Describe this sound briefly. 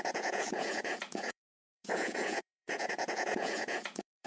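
Felt-tip marker scratching in quick strokes, the sound of writing and drawing, in four bursts with short silent gaps between them.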